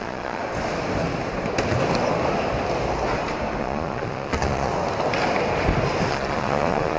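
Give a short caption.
Skateboard wheels rolling steadily across an indoor half-pipe ramp.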